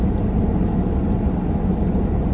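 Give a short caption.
Steady low rumble and hum of a car idling, heard from inside its closed cabin.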